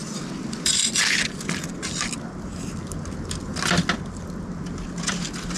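Wood campfire crackling, with a short flurry of crackles about a second in and one sharp pop about four seconds in.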